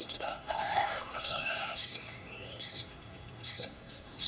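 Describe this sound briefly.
Male olive-backed sunbird (sogon) singing in its cage.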